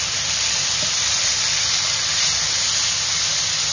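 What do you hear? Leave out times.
Bacon stir-frying with chopped garlic and onion in a pan: a steady sizzle.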